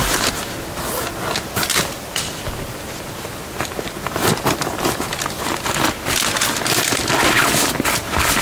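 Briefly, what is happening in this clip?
Camping gear being handled: irregular rustling and crinkling of fabric or packaging, with scattered light clicks and small knocks coming in stop-start clusters.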